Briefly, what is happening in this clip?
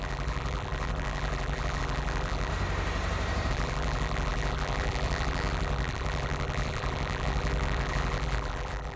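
Tractor engine running steadily with a fast, even firing beat.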